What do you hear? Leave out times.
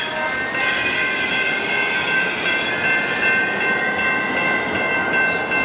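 Freight train of autorack cars rolling past, its wheels squealing at several steady high pitches over a rhythmic clatter of wheels on the rails.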